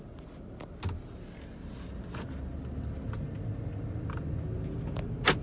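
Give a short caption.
Car running at low speed, heard from inside the cabin.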